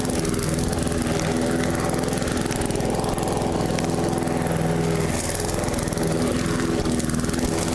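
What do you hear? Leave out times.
Lawn mower engine running steadily at a constant speed, close to the microphone.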